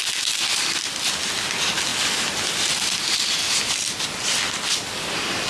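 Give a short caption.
Disposable nappy crinkling and rustling in irregular bursts as hands rub over a baby's hips and legs.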